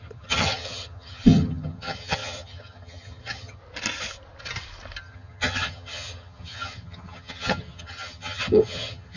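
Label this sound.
scraping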